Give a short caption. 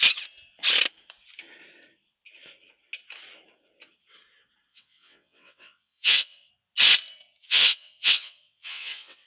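Short, sharp metal-on-metal knocks from a tool working the screws of a motorcycle's aluminium primary chain case cover.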